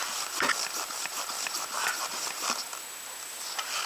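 Hand pump and pressure gauge being handled on an outboard lower unit: a sharp click about half a second in, then a few faint ticks and knocks.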